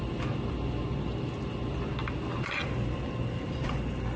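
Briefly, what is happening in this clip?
Steady low hum of restaurant room noise.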